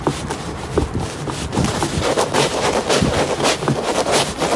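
Scattered small clicks of a Phillips screwdriver and fingers working a screw out of a car's plastic interior door panel, with the rustle of nylon jacket sleeves, heavier in the second half.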